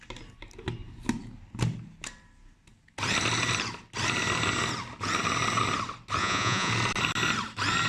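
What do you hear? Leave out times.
Clicks and knocks as the electric mini chopper is handled and closed.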